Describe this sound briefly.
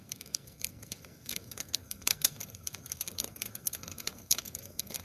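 Fire of dry twigs and brush crackling, with many quick irregular snaps and pops throughout.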